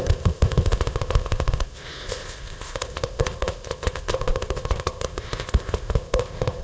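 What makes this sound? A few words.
tapping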